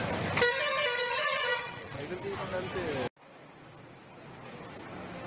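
Outdoor street noise and chatter, with a vehicle horn sounding for about a second, half a second in. The sound cuts off suddenly a little past halfway and comes back quieter, slowly growing louder.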